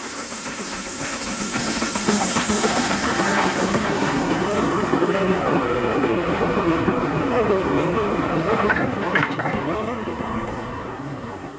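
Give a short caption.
A1X Terrier tank steam locomotive No. 11 approaching and passing with a short goods train, steam hissing from its open cylinder drain cocks.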